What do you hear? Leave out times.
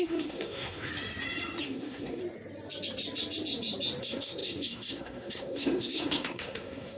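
Domestic pigeons cooing over and over in low, rolling calls.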